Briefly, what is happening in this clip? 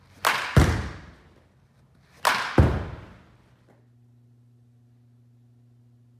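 Baseball bat striking balls in a batting cage.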